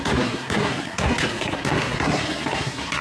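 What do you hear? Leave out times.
Heron Cake 456, a Category II consumer firework battery (cake), firing shot after shot.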